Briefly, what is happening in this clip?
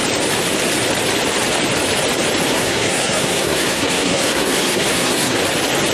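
Waterfall: a steady, even rush of falling water with no change in level.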